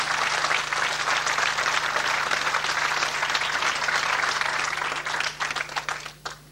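Audience applauding, thinning out near the end into a few last scattered claps.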